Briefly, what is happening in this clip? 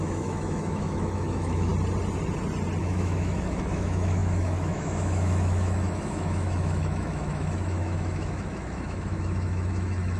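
Large mining diesel engines of a Caterpillar 777D haul truck and a Komatsu PC1800 hydraulic excavator running under load, a steady low drone that swells and eases.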